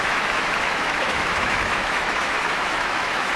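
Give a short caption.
Audience applauding.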